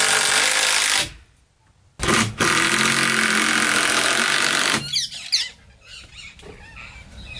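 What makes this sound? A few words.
drill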